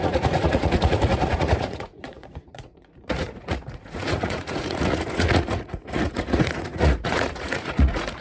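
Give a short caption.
Close-up kitchen prep handling sounds: a plastic food bag crinkling and rustling as tofu and chopped greens are put into it, with irregular clicks and knocks of containers and utensils.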